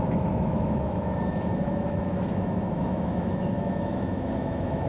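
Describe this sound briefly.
Singapore MRT train running, heard from inside the carriage: a steady rumble of wheels and motors.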